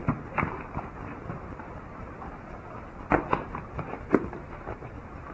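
Handling noises: a few light clicks and knocks, bunched near the start and again about three and a half to four and a half seconds in, with no power tool running.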